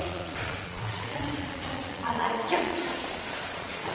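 Indistinct talking echoing in a large room, with light footsteps on the hard floor.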